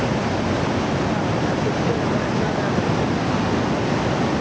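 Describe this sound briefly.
Whitewater of Oceana, a steep bedrock slide rapid on the Tallulah River, rushing steadily.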